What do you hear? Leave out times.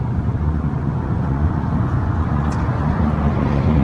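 Low, steady rumble of motor traffic.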